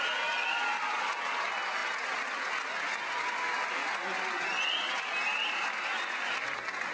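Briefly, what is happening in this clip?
Audience applause: steady, dense clapping from many people that slowly eases off.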